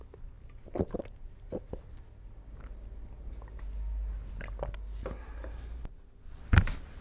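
A person swallowing gulps of water from a glass, with a few short wet mouth clicks and smacks; the loudest smack comes near the end.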